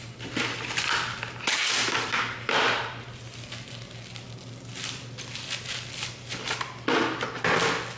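Plastic cling wrap crinkling as it is folded over a lump of pastry dough and pressed down, in a few short bursts, the loudest about one and a half seconds in and again near the end.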